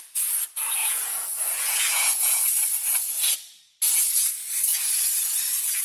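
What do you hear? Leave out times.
Compressed-air blow gun blasting out the ports and passages of a bare aluminium cylinder head to clear dirt and metal shavings: a loud, continuous hiss, cut by about half a dozen brief pauses as the trigger is let go and squeezed again.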